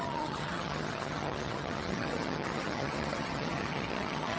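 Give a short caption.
Floodwater of the 2011 Japan tsunami surging through a town, a steady loud rushing of churning, debris-filled water.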